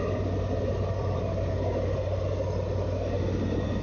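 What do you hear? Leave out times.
Diesel engine of a forestry tractor running steadily with a constant low drone.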